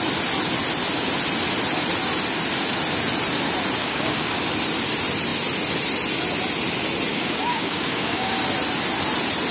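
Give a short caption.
Waterfall close by, white water pouring and splashing down a steep rock face in a loud, steady rush with no letup.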